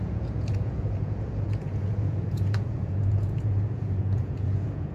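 A steady low hum runs throughout, with a few faint, sharp clicks scattered over it, the clearest about two and a half seconds in.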